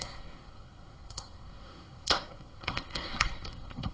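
Scattered clicks of a computer mouse and keyboard as shapes are selected and filled in an image editor, the sharpest a little past the middle and a quick cluster near the end.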